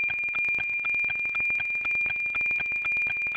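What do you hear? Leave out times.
NOAA 19 weather satellite's APT image signal, received by FM radio on 137.1 MHz.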